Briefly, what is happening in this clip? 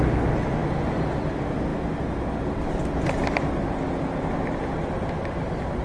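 City bus engine and drivetrain heard from inside the cabin: a low rumble with a whine that climbs in pitch and drops back several times as the bus accelerates through its gears.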